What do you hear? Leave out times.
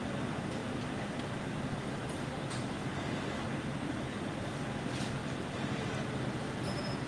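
Steady workshop machinery noise, a low hum and rush, with a few faint clicks scattered through it.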